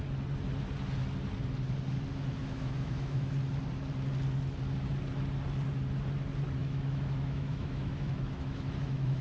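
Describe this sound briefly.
Motorboat engine running at a steady pitch, with the rush of water and wind against the hull and microphone.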